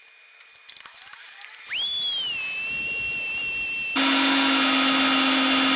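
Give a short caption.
Vevor BRM-35 magnetic drill press running a twist drill bit through half-inch hot-rolled steel plate.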